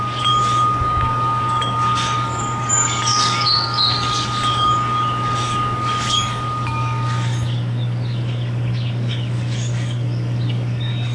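Metal tube wind chime ringing, with long overlapping tones that die away about two-thirds of the way through. Birds chirp over it, with a steady low hum underneath.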